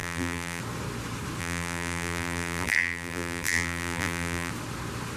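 Two sharp clicks about three-quarters of a second apart, a little past halfway, followed by a fainter one, over a steady background hiss.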